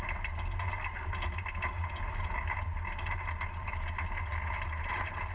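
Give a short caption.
Engineless soapbox cart rolling fast downhill on asphalt, heard from a camera mounted on the cart.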